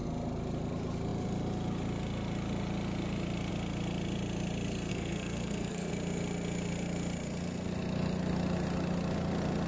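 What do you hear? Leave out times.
Small motorboat engine running steadily under way on a river.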